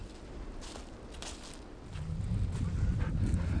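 Wind buffeting the microphone: a low rumble that grows stronger about halfway through, with a few faint crackles.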